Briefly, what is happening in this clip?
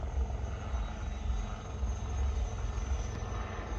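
Three turboshaft helicopters, an Alouette III and two HAL Dhruvs, flying past overhead in formation.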